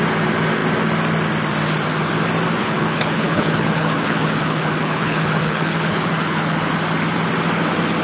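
A heavy vehicle's engine running steadily at an even pitch, a constant low hum over a noisy rumble.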